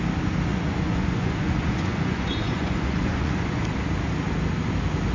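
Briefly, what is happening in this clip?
Congested road traffic: a steady low engine hum from a coach and cars idling or crawling close by.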